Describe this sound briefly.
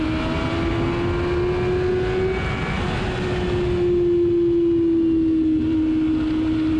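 Motorcycle engine running hard at high revs on a race track, its note rising and falling gently several times.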